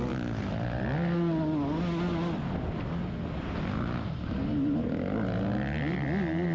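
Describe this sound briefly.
Motocross bike engine heard close up from on board, revving hard: its pitch climbs and drops again and again as the throttle is worked and gears change, holding steady for a couple of stretches, over wind and track noise.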